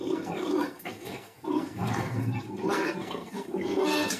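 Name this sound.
pig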